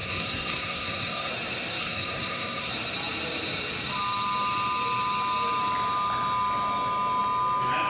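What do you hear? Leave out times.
Steady hall noise with voices and a continuous high whine.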